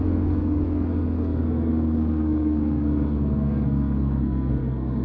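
Exhaust note of a Mitsubishi Pajero NS short-wheelbase through a 3-inch stainless steel exhaust, heard from inside the cabin: a steady, deep engine drone with a low hum as the engine pulls in a lower gear just after a downshift.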